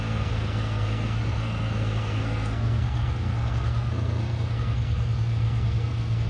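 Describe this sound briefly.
Side-by-side UTV's engine running steadily while its 4,500 lb electric winch pulls under heavy load.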